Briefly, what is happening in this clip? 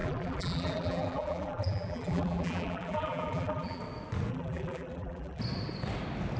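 Basketball bouncing on a sports-hall floor as players dribble and move during a game, with repeated sharp bounces among players' voices and shouts echoing in the hall.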